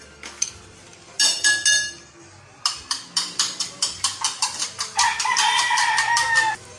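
A fork beating an egg in a plastic bowl, tapping the sides about five times a second, after a loud clatter of kitchenware. Near the end a rooster crows once for about a second and a half.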